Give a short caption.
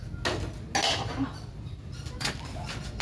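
Cleaver chopping thin kindling sticks of wood: a series of sharp wooden knocks at irregular intervals.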